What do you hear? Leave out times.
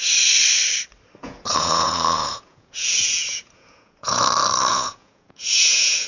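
A person's imitated snoring.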